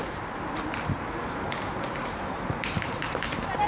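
Outdoor background of distant voices and general murmur over gravel, with a few short sharp clicks about three seconds in.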